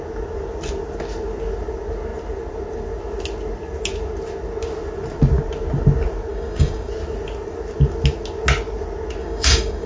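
Hands working a small metal heart cutter and soft foam clay on a floured board: scattered soft taps and knocks, with one sharp click near the end, over a faint steady hum.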